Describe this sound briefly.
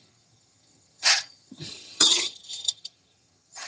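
Metal slotted ladle scraping a blackened wok and tipping popped corn into a stainless steel pot: a run of scrapes, clinks and rattles with short pauses between scoops.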